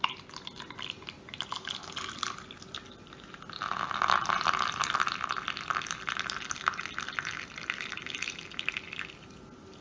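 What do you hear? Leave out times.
Milk tea poured from a pan through a fine-mesh metal strainer into a glass measuring jug, splashing and frothing.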